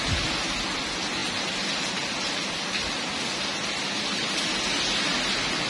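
A steady, even hiss like falling rain.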